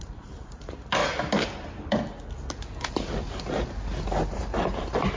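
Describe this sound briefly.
Knife cutting through a crusty round loaf of bread on a wooden board: crunching and scraping of the crust with irregular knocks of the blade on the board.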